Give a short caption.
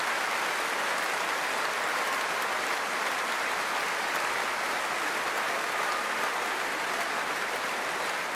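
Large stadium crowd applauding steadily, a dense wash of clapping that slowly gets quieter.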